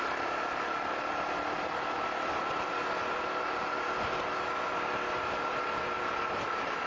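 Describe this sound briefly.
Honda 250cc motorcycle engine running at a steady cruise on a bumpy dirt road, with wind and road noise and a constant high whine throughout.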